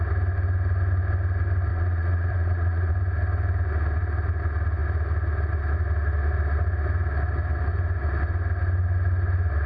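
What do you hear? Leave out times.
Motorcycle cruising steadily on the open road, its engine running at an even speed under a heavy low rumble of wind buffeting the microphone.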